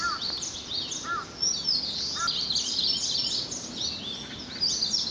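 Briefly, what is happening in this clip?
A chorus of small birds singing together, a dense run of quick, high chirps and trills that hardly pauses.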